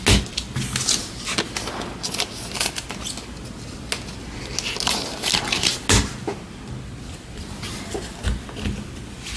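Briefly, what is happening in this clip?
Trading card pack wrapper torn open and the cards handled: scattered short tearing and crinkling sounds with soft taps and clicks as the stack is shuffled through.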